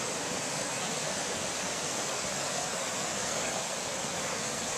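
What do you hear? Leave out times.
Rain-swollen river rushing over rapids in flood: a loud, steady roar of churning white water.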